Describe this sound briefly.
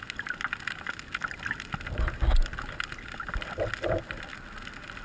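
Underwater ambience recorded by a camera in a waterproof housing: a steady crackle of small clicks with a few dull thumps.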